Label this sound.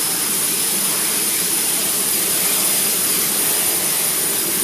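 jet engine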